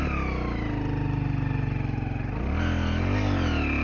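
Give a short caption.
Motorcycle engine pulling up a steep dirt-trail climb, its revs rising and falling with the throttle.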